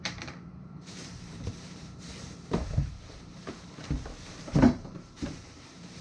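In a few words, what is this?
handling noise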